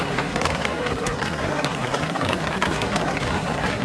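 Vikhr 30 two-cylinder two-stroke outboard motor running steadily at part throttle, driving the boat at about 37 km/h, with wind buffeting the microphone.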